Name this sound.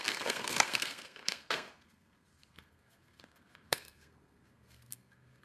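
paper wrapping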